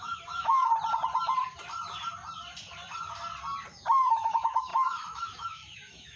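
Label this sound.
zebra dove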